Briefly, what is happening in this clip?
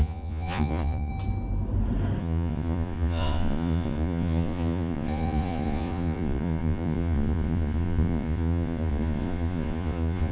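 Steady low rumble of a car cabin with the engine running.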